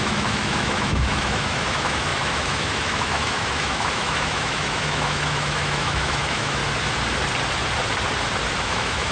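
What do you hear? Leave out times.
Steady, heavy rainfall pattering on surfaces as an even, continuous hiss.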